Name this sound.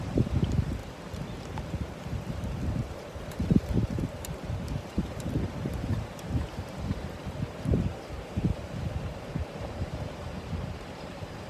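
wind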